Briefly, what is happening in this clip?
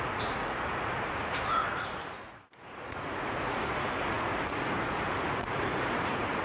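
Steady hiss from a trail camera's microphone, with short high bird chirps.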